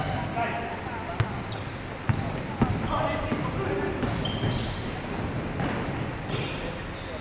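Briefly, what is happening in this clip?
Basketball bouncing on a gym court floor during play, with short high sneaker squeaks scattered throughout and players' voices in a large indoor gym.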